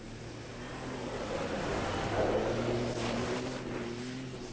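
Ford F-150 pickup's engine running steadily as the truck drives through soft beach sand. A rushing noise swells and fades through the middle.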